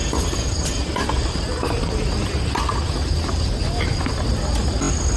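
Tennis balls struck by rackets and bouncing on a hard court during a doubles rally: a handful of sharp pops spaced roughly a second apart, the loudest nearly three seconds in. Steady high insect buzzing runs underneath.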